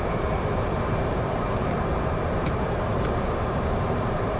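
Cessna 208 Caravan's Pratt & Whitney PT6A turboprop running steadily at low power while taxiing after landing, heard from inside the cockpit: an even noise with a faint high whine.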